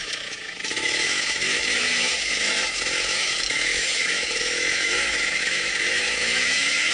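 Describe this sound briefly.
Trial motorcycle engine running and revving as the bike picks its way over the ground, its pitch rising and falling.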